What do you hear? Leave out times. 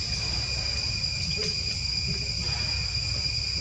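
Steady, high-pitched chorus of insects droning without a break, over a low steady rumble, with a few faint ticks.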